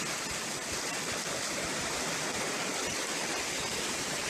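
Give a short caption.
Steady wash of sea waves, with some wind.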